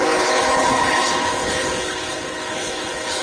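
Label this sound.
train horn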